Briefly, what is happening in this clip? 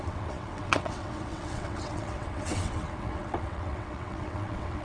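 Handling noise as a cat is held down on cardboard: scuffing and rustling.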